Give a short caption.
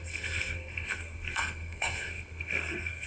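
Metal spoon tapping and scraping against a plastic container and bowl while sugar is spooned onto cut strawberries and stirred in: light, irregular clicks, several of them sharp.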